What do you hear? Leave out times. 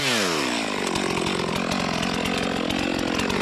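Chainsaw running at high revs as it cuts into a tree trunk.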